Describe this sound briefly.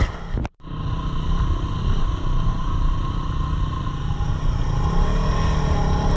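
Yamaha WR250R dual-sport motorcycle's single-cylinder four-stroke engine running while riding.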